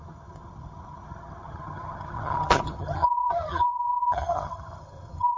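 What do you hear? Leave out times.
Dashcam recording inside a moving car.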